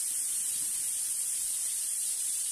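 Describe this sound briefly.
Blended chilli paste hitting hot oil in a wok.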